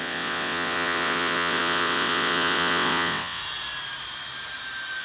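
Hand-held 3D-printed electric ducted fan, driven by a 1700 kV brushless motor, running: a steady high whine over rushing air. It is loudest in the middle, then is throttled back about three and a half seconds in, the whine sagging slightly in pitch.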